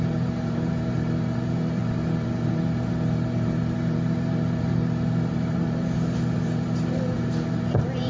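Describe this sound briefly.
Microwave oven running: a steady electrical hum.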